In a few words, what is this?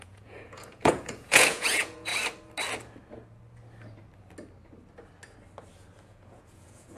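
drill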